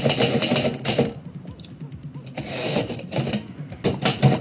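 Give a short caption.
Typewriter being typed on.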